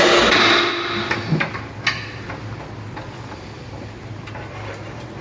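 Sharp clacks and knocks of the bike lift's trolley being worked into its metal wall track: a few close together within the first second and one more about two seconds in, then faint light ticks.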